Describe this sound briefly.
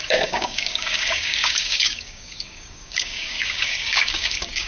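Water poured from a bowl of soaked urad dal into a plastic tub, washing off the loosened husks.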